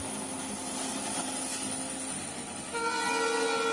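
Indian Railways diesel locomotive hauling a freight train past, then sounding its horn in one long, steady blast from about three seconds in.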